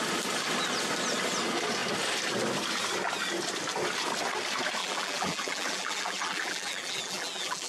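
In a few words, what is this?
birds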